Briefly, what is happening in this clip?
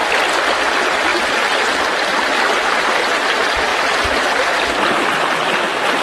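Shallow, rocky stream running over stones: a steady rush of flowing water.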